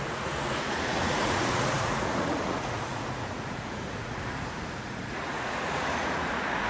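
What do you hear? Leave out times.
Street traffic noise, with cars passing by in two slow swells before the sound drops abruptly.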